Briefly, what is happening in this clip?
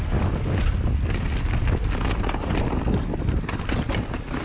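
Mountain bike riding fast down a dirt trail: wind buffeting the camera microphone and tyre rumble, with frequent sharp clicks and rattles from the bike over the rough ground.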